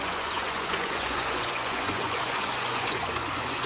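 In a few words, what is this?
stream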